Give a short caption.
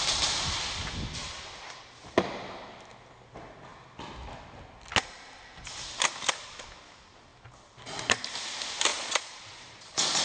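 Airsoft guns firing.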